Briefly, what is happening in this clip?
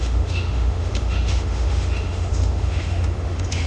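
Birds calling: many short, clipped chirps in quick succession, over a steady low rumble.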